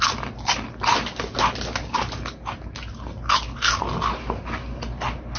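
A person chewing a crunchy snack, with crisp crunches about twice a second.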